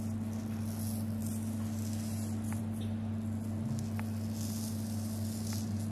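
Table salt sprinkled from a salt canister onto paper, a soft hissing patter that swells and fades as it is poured, over a steady low hum.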